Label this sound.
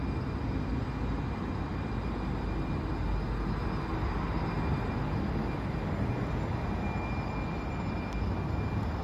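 light-rail train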